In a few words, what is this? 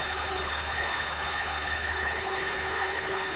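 motorcycle engine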